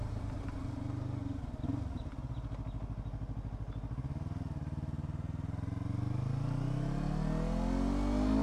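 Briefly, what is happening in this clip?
Yamaha R25's parallel-twin engine through a Proliner TR1R slip-on exhaust.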